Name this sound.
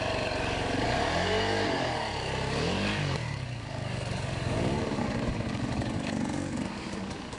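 dirt bike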